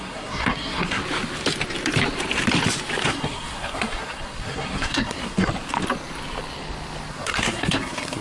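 Irregular knocks, clunks and rattles in a metal fishing boat as gear is handled and moved about, a dozen or so sharp hits over several seconds.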